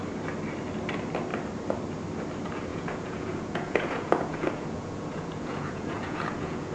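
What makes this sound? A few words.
paper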